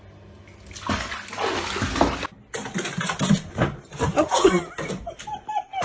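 Water splashing in a bathtub as a kitten tumbles in, lasting about a second and a half and cutting off sharply. It is followed by a jumble of thumps and short pitched cries.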